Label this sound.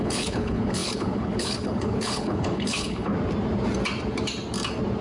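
ratcheting wrench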